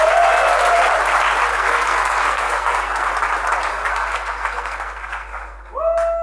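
Audience applauding, loudest at the start and fading away over about five seconds, with a voice or two calling out over it.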